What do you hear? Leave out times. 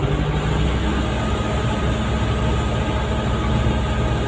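Mitsubishi dump truck's diesel engine running steadily under load, heard from inside the cab, as the truck drives over a muddy, potholed dirt track.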